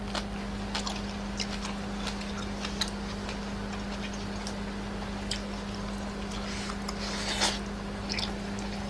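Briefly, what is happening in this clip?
A steady low electrical hum. Scattered soft clicks of eating and of utensils or dishes are heard over it.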